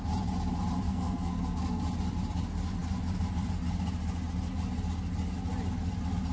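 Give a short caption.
A car engine idling steadily, low and even, with no revving.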